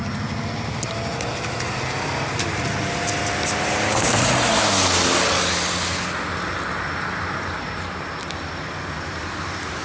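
A car passes on a wet road, its tyre hiss swelling to a peak about four seconds in and fading away with a falling pitch, over a steady low hum. Near the end, the railroad crossing signal bell starts to ring.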